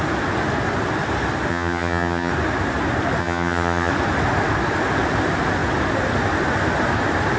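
Heavy rain falling steadily on a wet concrete yard and puddles, a dense, even hiss of drops.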